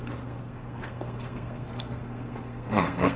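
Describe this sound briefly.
Close-miked mouth sounds of eating spaghetti in tomato sauce: wet chewing, lip smacks and slurps of noodle strands.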